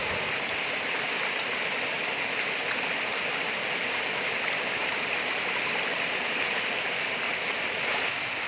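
Runoff from heavy rain rushing and splashing down a paved lane in a steady torrent.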